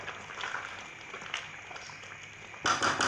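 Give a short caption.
Chicken curry simmering and sizzling in its masala in a pan on the stove while the meat softens, stirred with a spatula, with a steady crackle throughout.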